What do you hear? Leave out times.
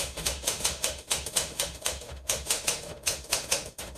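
Typing on a 1957 Smith Corona Sterling manual typewriter: quick, uneven runs of keystrokes clacking, broken by a few short pauses.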